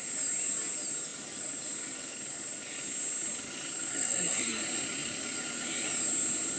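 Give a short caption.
Insects buzzing in a steady high-pitched drone.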